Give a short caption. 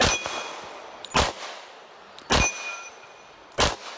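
Pistol fire during a timed practical-shooting stage: dozens of sharp shots in quick pairs and short strings.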